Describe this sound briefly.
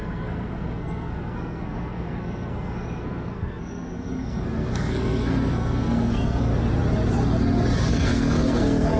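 Engines running.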